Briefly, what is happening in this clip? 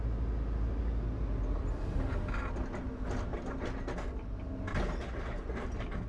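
Volvo 140 excavator's diesel engine running steadily under hydraulic load.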